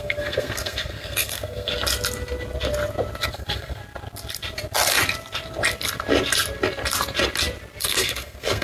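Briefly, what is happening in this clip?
Chewing and mouth sounds of a person eating chicken biryani by hand: a run of short clicks, smacks and crunches.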